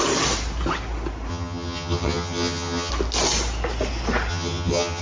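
Hook-and-loop retention straps inside a padded nylon rifle bag being pulled open: two short tearing rasps, one right at the start and one about three and a half seconds in, with fabric rustling and light knocks of the rifle between.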